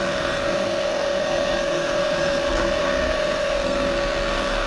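Electric dog-grooming clipper with a #15 blade running with a steady hum while shaving matted coat off a bichon's hind leg.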